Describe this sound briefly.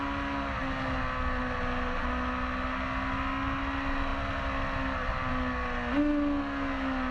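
BMW S1000RR's inline-four engine pulling hard at high revs on track. Its note sags and climbs again several times as the rider rolls off and gets back on the throttle.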